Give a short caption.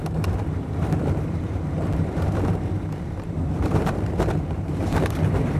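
Four-wheel-drive vehicle driving a rough gravel forest road, heard from inside the cabin and sped up to triple speed.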